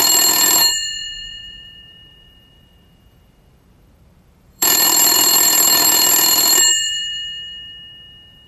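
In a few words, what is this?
telephone bell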